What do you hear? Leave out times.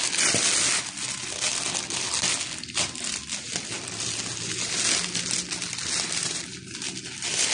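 Plastic courier mailer bag crinkling and rustling as it is handled and cut open with scissors, with a few sharp snips.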